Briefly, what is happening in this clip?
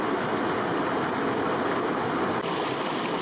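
Spring-fed stream rushing and splashing steadily down a hillside.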